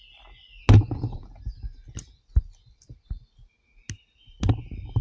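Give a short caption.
Small birds chirping continuously in quick series of short, high notes.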